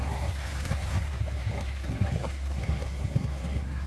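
Wet concrete gushing from a concrete pump hose into a post hole, sloshing and splattering, over the steady drone of the concrete pump.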